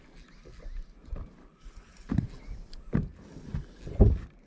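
A few dull low thumps aboard a small boat, about a second apart, over a faint steady background; the loudest comes near the end.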